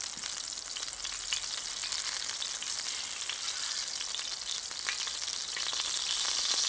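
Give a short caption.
Turkey cutlets sizzling as they fry in oil on a steel saj pan made from a harrow disc.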